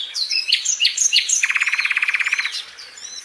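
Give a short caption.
Common nightingale singing: a run of varied phrases with short pauses between them, made of fast repeated notes, trills, a harsh buzzy note and pure level whistles.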